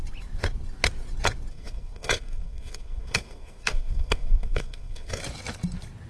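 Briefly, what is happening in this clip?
Azada trenching hoe chopping repeatedly into hard clay at the bottom of a narrow trench.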